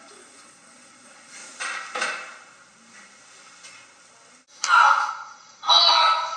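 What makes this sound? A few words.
human voice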